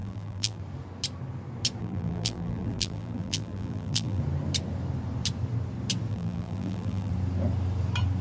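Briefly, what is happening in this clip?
Flint struck against a steel striker over a tin of char cloth.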